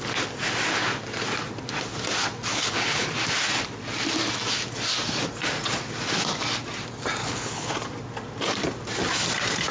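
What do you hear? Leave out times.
Handling noise from unpacking a Creality Ender 3 3D printer: the metal frame and bed are pulled out of their foam packing insert and cardboard box, making irregular rustling and scraping with scattered clicks and knocks.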